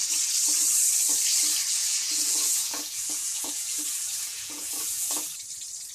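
Chopped tomatoes sizzling in hot oil with fried onions in a metal kadai, the sizzle slowly dying down, while a metal spoon stirs and clinks against the pan in short irregular knocks.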